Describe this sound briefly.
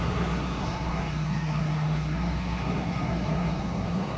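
Champion 10,000-watt dual-fuel portable generator, running on propane, electric-started.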